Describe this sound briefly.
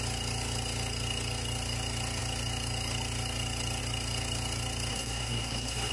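Small electric vacuum pump running steadily, drawing a vacuum on a filter flask to pull perfume through filter paper. It makes a constant motor hum with a strong low drone and a few steady tones, and it does not change.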